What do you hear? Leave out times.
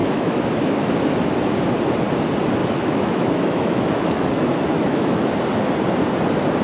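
Steady, even rushing of surf breaking along a flat sandy shore, mixed with wind on the microphone.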